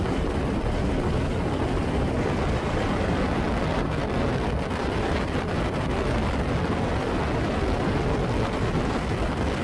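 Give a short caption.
Heavy wind buffeting on the onboard microphone of a Formula Ford single-seater at speed.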